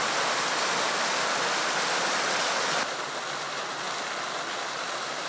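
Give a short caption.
Fountain jets splashing down into their stone basins: a steady rush of falling water.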